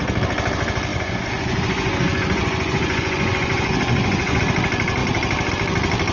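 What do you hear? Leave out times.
Mahindra Yuvraj 215 NXT mini tractor's single-cylinder diesel engine running steadily, pulling a cultivator through tilled soil.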